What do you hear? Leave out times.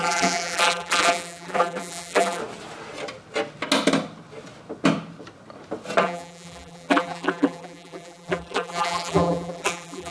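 Irregular scraping, rubbing and short knocks as a stiff green-and-yellow earth cable is bent and worked into the earth bar of a steel distribution board.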